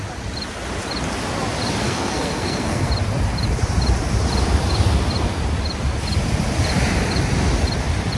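Wind rumbling on the microphone, gusting stronger in the middle, over a soft wash of surf on the beach. A cricket chirps with short high chirps about twice a second.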